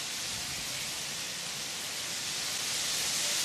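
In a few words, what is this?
ambient noise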